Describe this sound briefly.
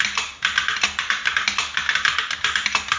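Typing on a Micro Switch SW Hall-effect keyboard, uncased and lying flat on a desk.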